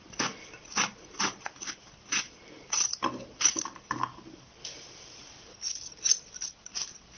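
Paring knife cutting small pieces off a zucchini held in the hand, a string of faint, crisp snicks at irregular intervals, with the diced pieces dropping into a glass bowl.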